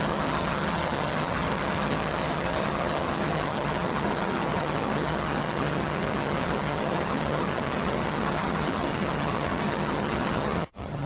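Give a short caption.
A rocky mountain stream rushing over stones: a steady, even hiss of running water.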